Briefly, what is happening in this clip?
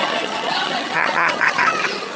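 Voices and chatter of an outdoor crowd.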